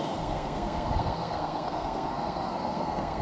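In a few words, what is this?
sizzling pan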